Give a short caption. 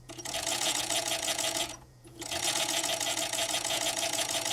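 Fur sewing machine stitching at speed, a fast even run of stitches over a steady motor hum.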